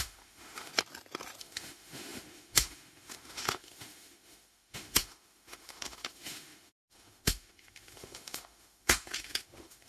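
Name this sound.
hoe digging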